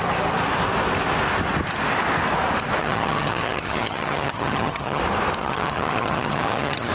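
Wind rushing over the microphone of a camera carried on a moving bicycle, mixed with the noise of road traffic passing close by. Near the end a low engine hum from a passing motor vehicle rises.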